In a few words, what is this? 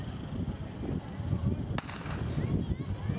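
starting gun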